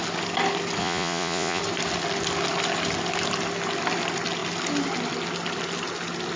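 Meat, vegetables and tomato paste sizzling and crackling steadily in a large aluminium pot on the stove, over a steady low hum. A single sharp click comes under half a second in.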